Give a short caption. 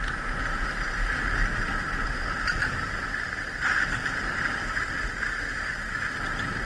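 Skis sliding and scraping over groomed snow on a downhill run, heard from a helmet-mounted camera.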